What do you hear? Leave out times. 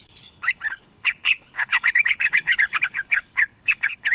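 Young yellow-vented bulbul (trucukan) singing.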